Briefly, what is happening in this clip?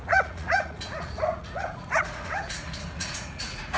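A working sheepdog barking at sheep in the yards: scattered calls first.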